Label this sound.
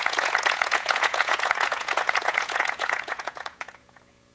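applause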